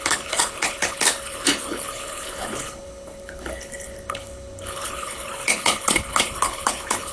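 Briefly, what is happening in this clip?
A toy kitchen faucet runs a thin stream of water into a plastic sink, coming on in stretches. Plastic toy fruit pieces and a toy knife click and clatter in quick runs, with a few louder knocks, over a faint steady hum.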